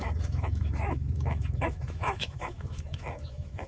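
A litter of young puppies suckling at their mother's teats: many quick, irregular wet smacks and slurps, with a little whimpering, over a low steady rumble that eases about halfway through.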